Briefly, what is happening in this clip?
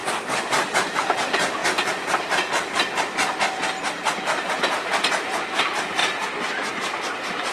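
GWR 42xx-class 2-8-0 tank steam locomotive puffing with rhythmic exhaust beats and a hiss of steam.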